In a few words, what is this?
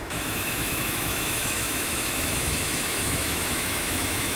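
coffee press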